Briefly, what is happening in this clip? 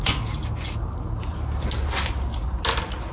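Handling noises at a car's front brake caliper: a few sharp light clicks and some rubbing.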